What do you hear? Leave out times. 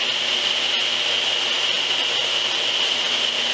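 Table saw running with a steady high whine as a piece of wood is fed over the blade in repeated passes to cut a groove a quarter inch deep.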